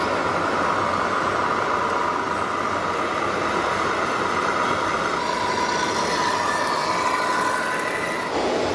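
Radio-controlled model trucks driving: a steady electric whine over a noisy hum. About eight and a half seconds in it changes abruptly to a lower hum.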